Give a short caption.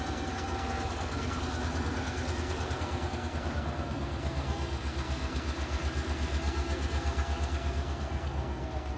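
Diesel freight locomotive's engine running with a steady low hum.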